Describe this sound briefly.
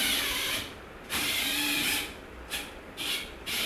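Combat robot's geared drive motors whirring as it is driven around by remote control with a heavy bag loaded on top. The whirring comes in several short spurts that start and stop.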